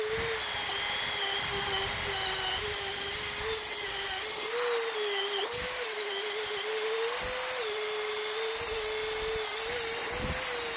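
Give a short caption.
Handheld high-speed rotary tool running and working against the metal body of a carbon-clogged EGR valve.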